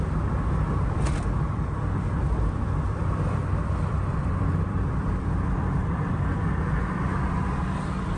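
Mk1 Volkswagen Scirocco heard from inside the cabin while cruising at a steady speed: a steady engine drone with road and wind noise. A brief faint click comes about a second in.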